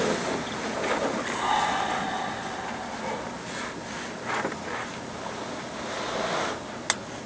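Steady hiss of room tone on a recording, with a few faint brief noises and one sharp click about six and a half seconds in.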